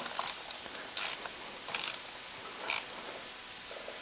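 Socket ratchet clicking in four short bursts less than a second apart, the pawl ratcheting on each back-swing while a new spark plug is tightened down from finger tight.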